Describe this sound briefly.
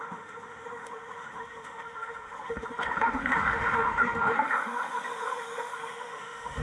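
Scuba diver breathing through a regulator, heard underwater.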